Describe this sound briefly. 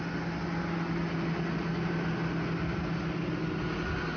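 Diesel engine of a Ram 5500, a 6.7 Cummins, idling.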